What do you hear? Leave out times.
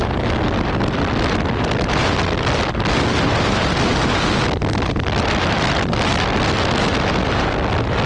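Steady wind noise buffeting a helmet-mounted microphone on a moving motorcycle, with the bike's engine running underneath.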